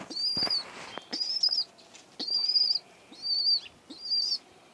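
Young Shirazi pigeon squabs, a few weeks old, peeping: five high, thin calls about half a second each, roughly one a second. A couple of short handling knocks come in the first second.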